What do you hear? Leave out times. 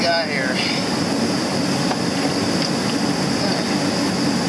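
A shop heater running steadily, a constant low hum with a thin high whine above it, under scattered indistinct voices.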